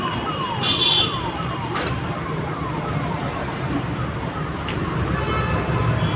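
An alarm chirping in the background: a short falling tone repeated evenly about twice a second, stopping about three seconds in.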